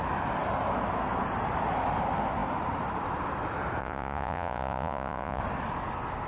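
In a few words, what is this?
jet engine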